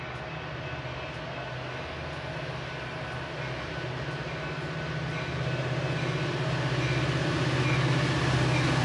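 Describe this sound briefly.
Diesel locomotive of a Metra commuter train (an F40PHM-2) approaching at speed.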